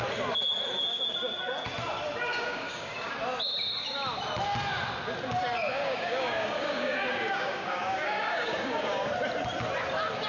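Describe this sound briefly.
Basketball game sounds in an echoing gymnasium: a ball bouncing on the hardwood floor amid players' and spectators' voices calling out.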